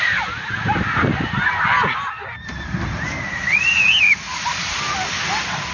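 Rushing and splashing water with people shrieking and yelling over it, including one long rising-and-falling shriek about two-thirds of the way through.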